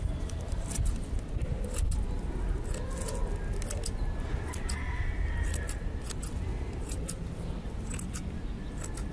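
Scissors snipping repeatedly through the dry, fibrous root mass of an Echeveria elegans being root-pruned: an irregular series of short, crisp snips.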